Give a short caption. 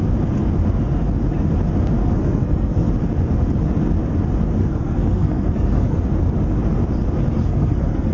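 Steady cabin noise of a Boeing 737-800 airliner: the even, low drone of its CFM56 engines and the air around the cabin.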